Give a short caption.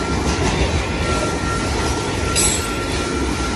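Enclosed autorack freight cars rolling past at speed: a steady rumble and roar of steel wheels on rail, with scattered clicks and clanks.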